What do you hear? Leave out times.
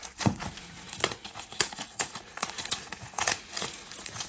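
Clear plastic shrink wrap being picked at and peeled off a cardboard trading card box.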